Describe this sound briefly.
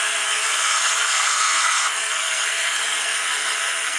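H0-scale model diesel shunting locomotive running along the track.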